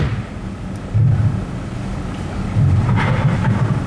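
A sharp smack right at the start as a thrown bouncy rubber ball strikes in a catcher's wall-rebound drill, followed by low dull thuds.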